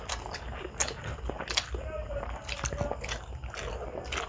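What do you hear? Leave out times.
Close-miked eating.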